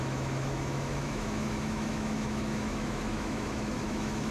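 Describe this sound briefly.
Steady jet aircraft noise: a rushing drone with low humming tones that shift slightly in pitch.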